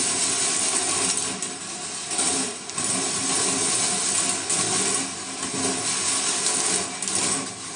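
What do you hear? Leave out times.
Marbles rolling and rattling along the stainless-steel wire tracks of a rolling ball sculpture, with many quick clicks as they strike the rails and each other.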